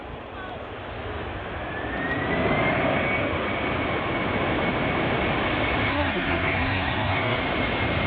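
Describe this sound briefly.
Boeing 767's twin jet engines at high power on the runway.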